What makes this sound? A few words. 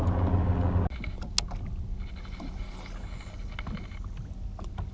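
trolling motor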